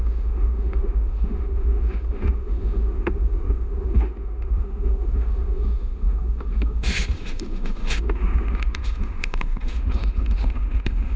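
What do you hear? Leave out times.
Mountain bike ridden fast along a dirt forest trail: wind buffeting the camera microphone with a heavy rumble, over tyre noise and frequent clicks and rattles from the bike jolting over bumps and roots.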